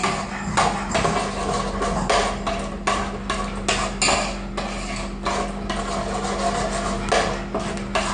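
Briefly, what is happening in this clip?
A spoon clinking and scraping against an enamel cooking pot while stirring a thick masala gravy, in irregular knocks, over a steady low hum.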